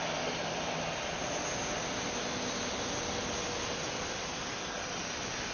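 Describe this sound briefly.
Electric-motor-driven homemade band sawmill running steadily, its blade cutting through a spruce log.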